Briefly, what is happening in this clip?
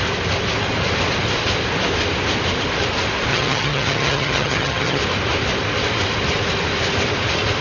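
DB class 043 oil-fired steam locomotive hauling a heavy iron-ore train.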